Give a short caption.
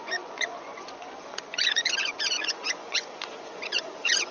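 Small birds chirping in quick clusters of short, high chirps, on and off throughout.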